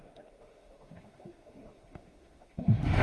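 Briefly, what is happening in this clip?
A scuba diver breathing underwater through a regulator: loud bubbling bursts as each breath is exhaled, three long ones and one shorter, with quieter gurgling and hiss between breaths.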